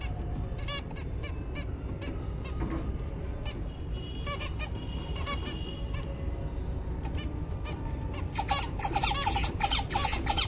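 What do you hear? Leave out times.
Zebra finches calling.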